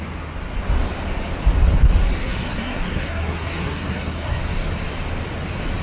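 Airbus A350-900 airliner taxiing: a steady low rumble as it rolls along the taxiway, with a heavier low bump about one and a half seconds in and another near the end.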